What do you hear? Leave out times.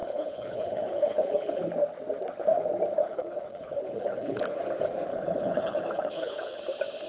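Underwater sound of a reef dive heard through the camera's waterproof housing.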